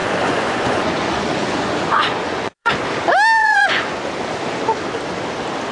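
Fast-flowing muddy floodwater rushing past a river bank, a steady loud noise of churning water. It cuts out for an instant about two and a half seconds in. Just after that comes a short high call that rises and falls in pitch, like a voice.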